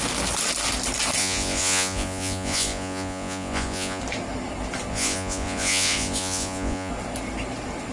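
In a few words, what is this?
plastic packet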